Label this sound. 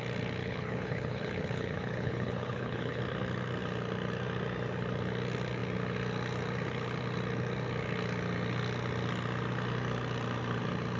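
tractor engine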